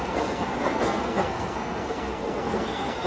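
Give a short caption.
Toei 10-300 series electric subway train pulling into an underground station and slowing: a steady running rumble with occasional clacks of the wheels over rail joints.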